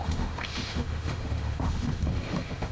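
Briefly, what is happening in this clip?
Irregular small knocks and clicks of hands handling plastic water hoses and fittings in a motorhome plumbing compartment, over a steady low hum.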